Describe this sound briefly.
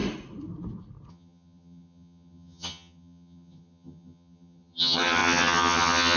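Slime being squeezed out of balloons into a glass bowl: soft squelching and crackling, two sharp clicks.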